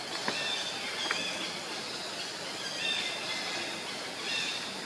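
Outdoor ambience of short, high bird calls repeated several times over a steady background hiss, with two sharp clicks in the first second and a half.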